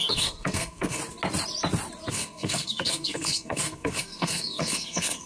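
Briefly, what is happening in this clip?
Hand plane being pushed along a wooden board in repeated strokes, shaving it with scraping and light knocks.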